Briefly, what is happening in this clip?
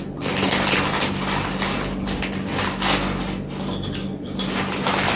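Clear plastic food bag crinkling and rustling as it is handled.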